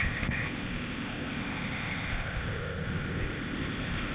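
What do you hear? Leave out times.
A small gasoline engine runs steadily in the background, its pitch dipping and recovering now and then as if under load. A splitting maul strikes firewood rounds with sharp knocks.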